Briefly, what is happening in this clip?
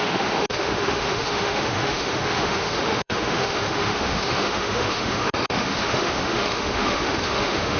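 Reel-to-pack continuous-stationery printing and converting machine running at speed.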